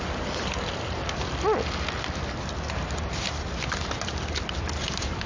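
Roadside street ambience with a steady low traffic rumble, and light crackling of a paper burger wrapper being handled. About one and a half seconds in, a brief pitched cry rises and falls.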